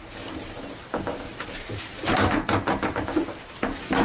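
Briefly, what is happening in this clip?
Toilet paper rustling and unrolling in irregular bursts as a cat paws at the roll on its holder.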